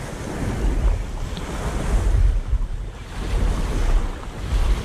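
Gusty wind buffeting the microphone over small waves lapping and breaking on a pebbly shoreline.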